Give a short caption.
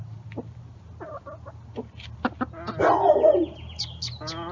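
Backyard hens clucking while they peck at bread held out by hand, with many sharp little pecking taps.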